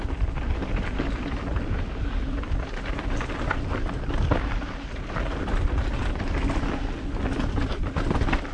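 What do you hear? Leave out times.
Vehicle driving over rough ground: a steady low engine drone under constant rumbling, with frequent knocks and rattles.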